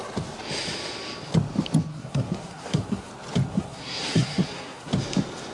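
Clutch pedal of an R56 Mini Cooper S being pressed and released several times, giving irregular soft knocks and clicks from the pedal and its linkage, with the clutch hydraulics freshly bled.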